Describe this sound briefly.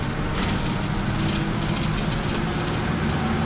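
Jelcz M11 city bus's diesel engine heard from inside the moving bus.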